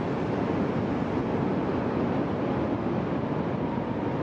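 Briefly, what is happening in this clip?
CTA 7000 Series 'L' rail car running along the track: steady rolling wheel-on-rail and running noise, even in level throughout.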